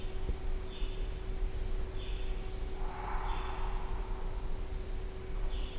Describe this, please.
Soundscapes > Indoors
Building entrance hall. Dog barking in the distance.
Recording of the entrance hall of my apartment building. you can hear the natural reverb of the place and a dog barking in the distance. Recorded with the integrated microphones on a Zoom H5, stereo settings.
h5, hall, reverb